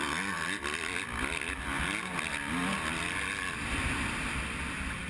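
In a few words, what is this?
dirt bike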